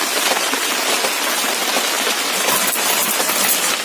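Stone roller rubbed back and forth over a stone grinding slab (shil-nora), coarsely crushing dry whole spices and dried red chillies: a steady gritty scraping and crunching.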